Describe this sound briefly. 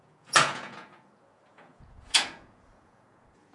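Latch and door of an old sheet-steel cabinet being opened.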